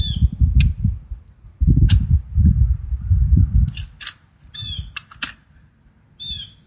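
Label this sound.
shotgun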